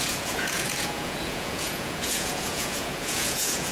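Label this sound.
applause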